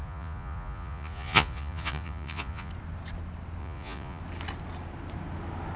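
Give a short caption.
Aluminium kick scooter clattering on concrete: a handful of sharp clacks from the deck and wheels.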